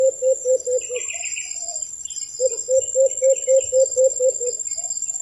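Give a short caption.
White-eared brown dove calling.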